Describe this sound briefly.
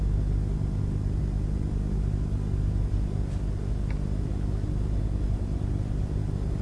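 A steady low mechanical hum throughout, with a few light clicks and taps scattered through it.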